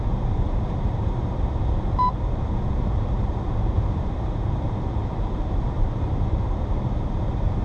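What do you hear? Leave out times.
Inside the cabin of an Audi S4 driving on a snow-covered road: a steady low rumble of tyres and engine that does not change.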